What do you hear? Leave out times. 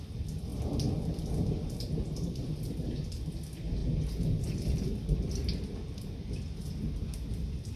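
Thunder rolling over steady rain.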